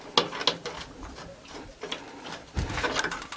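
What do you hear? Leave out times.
Irregular light metallic clicks and taps of a hand wrench being worked on an engine-mount nut under a car.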